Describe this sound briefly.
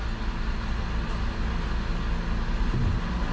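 Steady low rumble of a vehicle driving through city traffic.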